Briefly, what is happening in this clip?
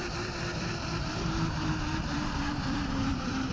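Zipline trolley pulleys whirring along the cable with a continuous whine that slowly drops in pitch, under loud rushing wind noise on the microphone.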